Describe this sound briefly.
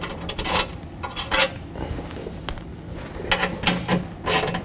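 Hand ratchet wrench with a socket clicking in short, uneven runs as 15 mm bolts are loosened and backed out, with metal scraping and rubbing between the runs.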